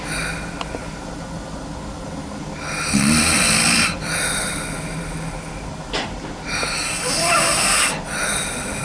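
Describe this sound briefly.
A man snoring in his sleep through an open mouth.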